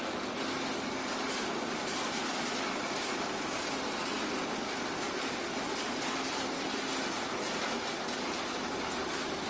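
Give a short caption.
Betel nut (supari) cutting and grading plant running: electric motors and belt-driven cutting machines and screens giving a steady mechanical rattle, dense with fine clicking.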